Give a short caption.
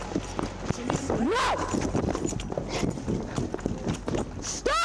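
A police officer's body camera jostling during a foot chase: a quick run of footfalls and knocks.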